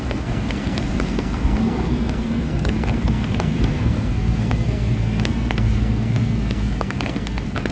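Road traffic on a wet city street: a steady low rumble of passing cars that swells around the middle, with scattered sharp ticks of raindrops.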